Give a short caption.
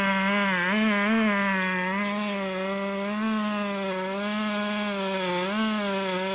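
Petrol two-stroke chainsaw running at full throttle in a chainsaw-mill frame, ripping a plank lengthwise from a log.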